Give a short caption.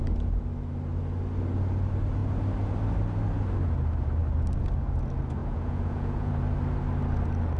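1990 Chevrolet Caprice Classic's 5.0-litre V8 running steadily under way, heard from inside the cabin over tyre and road noise, with a few faint clicks.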